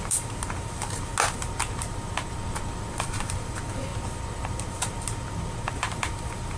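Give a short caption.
Scattered sharp clicks and crackles of plastic toy packaging being handled as an action figure and its twist ties are worked loose from the box, over a faint steady hum.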